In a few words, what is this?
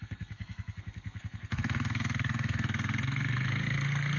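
vehicle engine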